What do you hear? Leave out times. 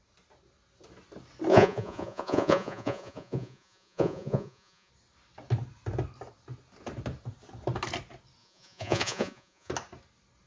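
Hands working on parts under a car's hood.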